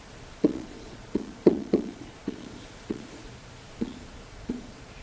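Pen or stylus tapping on a hard writing surface while a word is handwritten: about eight short, sharp taps, irregularly spaced, with the loudest about one and a half seconds in.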